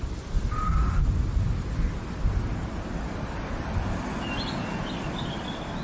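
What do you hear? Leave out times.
Forest ambience: small birds chirping and twittering now and then.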